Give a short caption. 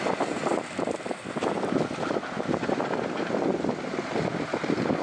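Diesel heavy equipment running at work, a rough, uneven mechanical noise throughout.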